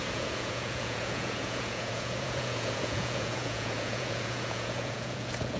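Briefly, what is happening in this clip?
Steady rush of water from the dam outflow and creek, with a low steady hum underneath.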